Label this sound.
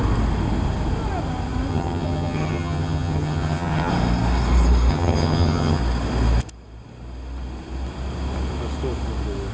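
bus engine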